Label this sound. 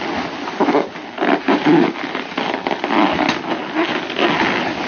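balloons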